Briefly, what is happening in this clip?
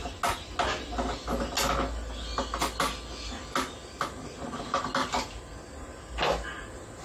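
A screwdriver turning screws in the plastic back of a flat-screen TV, with irregular clicks, knocks and scraping as the casing and its stand are handled.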